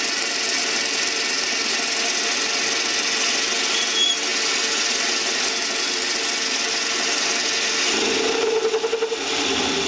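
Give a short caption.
South Bend 8K metal lathe running while a parting tool cuts into the spinning workpiece: a steady machine hum with a high hiss.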